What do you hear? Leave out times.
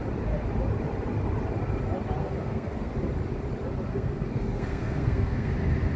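A city bus running steadily while standing at a bus stop.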